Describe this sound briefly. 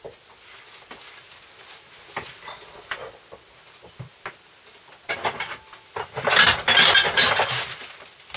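Scattered metallic clinks and knocks of small steel parts handled in a hand-lever arbor press while a pin is pressed into a tool.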